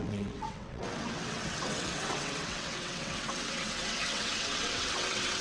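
Mutton birds (tītī, short-tailed shearwater) sizzling in their fat under an oven grill: a steady hiss that starts suddenly about a second in and grows slightly louder.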